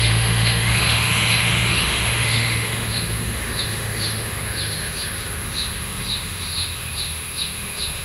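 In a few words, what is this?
chirping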